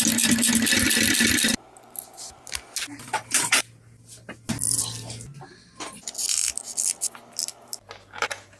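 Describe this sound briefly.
Hands handling a leather handbag and its packaging: scattered rustles, scrapes and small metal clicks and jingles from the bag's hardware.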